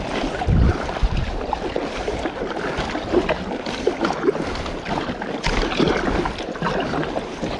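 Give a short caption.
Kayak paddle strokes splashing through lake water beside an inflatable kayak, with wind on the microphone.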